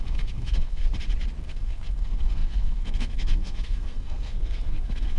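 Wind buffeting the microphone of a camera worn by a cyclist riding along, a steady low rumble, with the rider's breathing hissing over it in irregular puffs.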